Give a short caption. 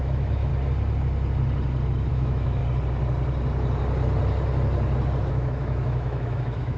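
Volvo NH 380 truck's diesel engine running steadily as the truck drives slowly through town, a deep even drone heard from the cab.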